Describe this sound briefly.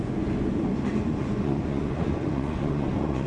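KiHa 47 diesel railcar under way, heard from inside the carriage: a loud, steady rumble of the engine and the wheels on the rails, with a few faint clicks from the track.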